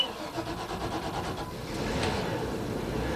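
A small workboat's diesel engine, fuelled with filtered recycled French fry cooking oil, starting and running steadily. It grows a little louder from about one and a half seconds in.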